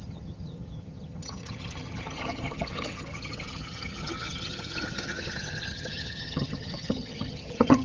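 Cold water poured in a steady stream from a plastic bottle into a half-gallon glass mason jar of acorn flour. The pour starts about one and a half seconds in, and its note rises slowly as the jar fills.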